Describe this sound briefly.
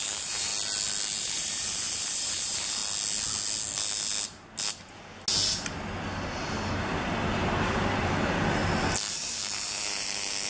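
Electric tattoo machine buzzing steadily as the needle lines black ink into skin.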